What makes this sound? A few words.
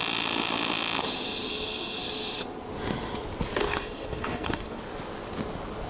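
TIG welder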